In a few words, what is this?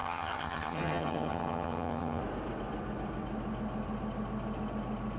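engine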